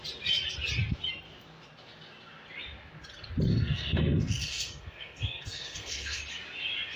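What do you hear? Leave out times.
A flock of budgerigars chattering, a fast, high-pitched chirping and warbling that keeps going with short gaps.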